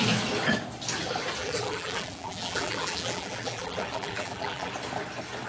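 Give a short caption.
Potatoes boiling hard in a lidded stainless-steel pot: a steady bubbling and hiss of boiling water.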